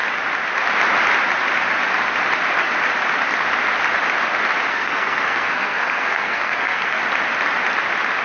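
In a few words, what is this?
applause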